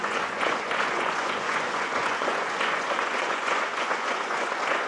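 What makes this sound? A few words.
applause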